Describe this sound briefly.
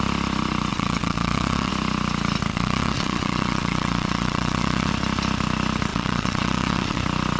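An engine running steadily at an even speed.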